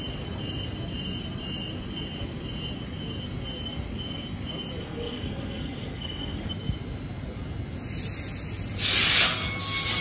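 Transperth electric passenger train pulling slowly into a station platform, with a steady low rumble. A faint high beeping repeats several times a second for the first few seconds, and a short loud hiss comes near the end.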